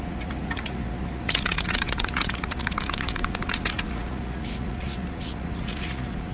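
Reflective glass beads sprinkled onto freshly painted curb numbers: a dense pattering of tiny grains hitting the stencil and concrete for about two seconds, then a few shorter sprinkles near the end.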